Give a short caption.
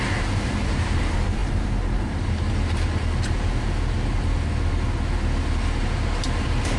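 Car driving, heard from inside the cabin: a steady low engine and tyre drone whose pitch shifts a little.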